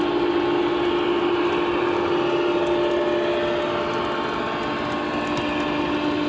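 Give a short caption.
O scale three-rail model freight train rolling past.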